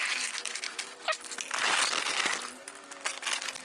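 Box cutter blade slicing through the cardboard of a large box: irregular scratchy strokes, two of them about a second long, with small clicks between.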